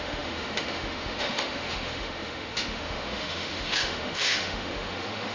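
Small hardware being handled by hand: scattered light clicks, then two sharper knocks about three and a half seconds in, over a steady background rush.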